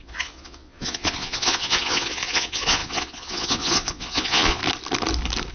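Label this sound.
card pack wrapper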